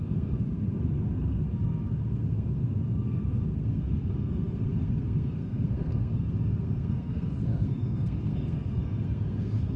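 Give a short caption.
Cabin noise of an ATR 72-600's twin Pratt & Whitney PW127M turboprops on final approach.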